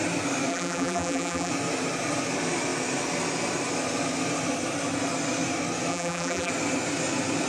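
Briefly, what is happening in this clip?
Handheld gas blowtorch burning with a steady loud hiss as it singes the fur off a hanging dog carcass.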